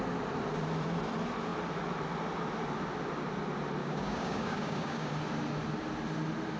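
Steady car engine and road noise heard from inside a following car: a low engine hum under a broad rushing hiss, a little brighter about three and a half seconds in.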